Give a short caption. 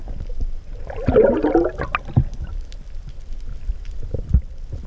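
Muffled underwater sound picked up through a diving camera's housing: irregular gurgling and bubbling, with a few sharp clicks and knocks, as a speared hogfish is handled on the spear shaft.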